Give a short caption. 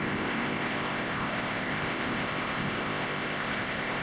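Mountain waterfall rushing steadily: an even wash of falling water, bright and unchanging.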